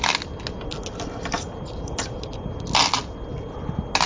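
Go stones clicking and rattling against each other and the wooden board as a handful is cleared off the board. There are a series of sharp clicks, with a longer rattle just before three seconds in.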